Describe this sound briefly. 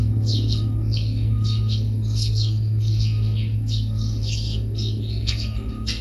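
Small songbirds chirping rapidly and continuously, many short overlapping calls, with a steady low hum underneath.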